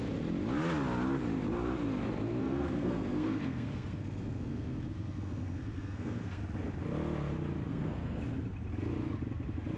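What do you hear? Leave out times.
Single-cylinder 250 cc Chinese dirt bike engine running at low speed, its pitch rising and falling repeatedly as the throttle is opened and closed.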